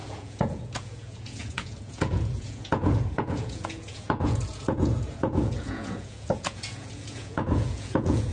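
Butcher's cleaver chopping goat meat on a round wooden chopping block: a run of sharp, irregular chops, one or two a second.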